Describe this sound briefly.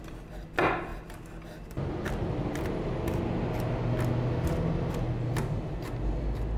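Kitchen knife chopping almonds on a wooden cutting board.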